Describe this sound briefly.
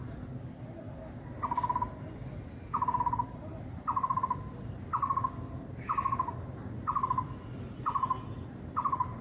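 A bird calling over and over, one whistled note repeated.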